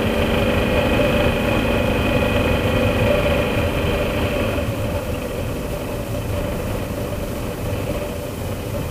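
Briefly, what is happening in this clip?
BMW F650GS Dakar's single-cylinder engine running steadily at low road speed.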